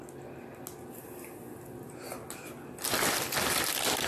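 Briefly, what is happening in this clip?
Boiled crawfish being cracked and peeled by hand, with chewing.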